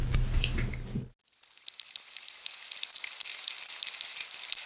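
Soldering wires onto a small key-switch module: faint, irregular crackles and small clicks of the iron and solder at the joints, starting about one and a half seconds in, with a thin steady high whine behind them.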